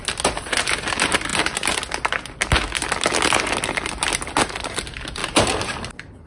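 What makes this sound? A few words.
plastic bag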